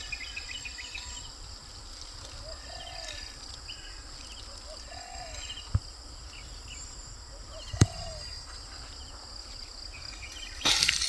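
Insects droning steadily at a high pitch, with scattered bird chirps and a short low call that repeats every two to three seconds. A brief rustling noise comes near the end.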